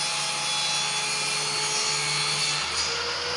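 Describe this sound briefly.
Table saw running and ripping strips of wood, its whine shifting in pitch as the boards are fed through the blade.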